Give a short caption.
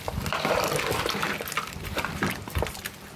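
Ladle stirring chunks of vegetables and chicken in a large metal pot of curry.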